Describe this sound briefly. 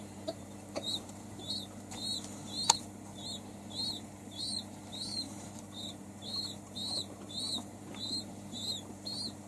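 Pigeon squab peeping.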